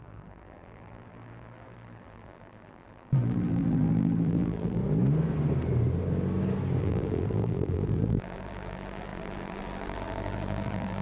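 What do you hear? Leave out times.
Volvo and Saab cars driving slowly past one after another at low revs.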